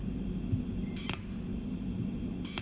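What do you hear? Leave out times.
Cold welding machine firing pulse after pulse at a sheet-metal seam.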